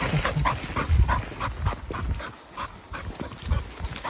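A hunting dog panting in quick, regular breaths, about three a second, quieter in the second half.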